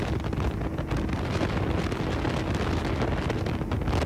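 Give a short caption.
Jet ski running near full speed: a loud steady engine drone with a constant hum, and wind buffeting the microphone throughout.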